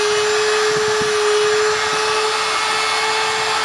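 Handheld plunge router with a 3/8-inch spiral upcut bit running at full speed with a steady high whine, cutting a deck-beam mortise in a wooden kayak gunwale. The pitch starts to drop right at the end as the motor winds down.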